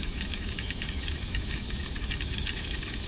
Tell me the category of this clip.
Soundscapes > Nature